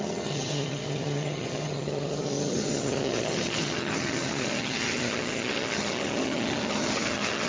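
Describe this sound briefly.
Case IH diesel pulling tractor's turbocharged engine at full throttle through a pull.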